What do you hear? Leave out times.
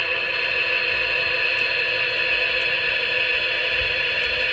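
HO scale model freight train of gondola cars running along the track.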